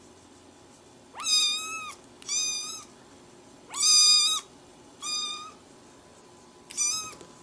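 Kitten meowing: five high-pitched meows about a second apart, the third the loudest. Near the end a loud, noisy sound cuts in suddenly.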